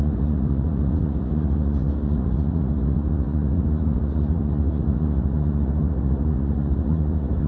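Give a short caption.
Steady in-flight cabin noise of an Airbus A320-211, heard inside the cabin at a window seat: the drone of its CFM56-5A1 turbofan engines, with a steady low hum over the rush of airflow.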